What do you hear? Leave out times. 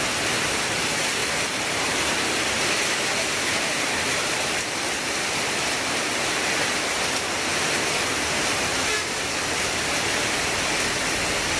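Heavy monsoon rain pouring steadily onto tarpaulins, corrugated tin roofs and a flooded street, a dense unbroken hiss.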